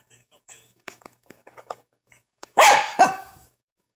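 Dog barking twice in quick succession about three seconds in, after a few faint ticks.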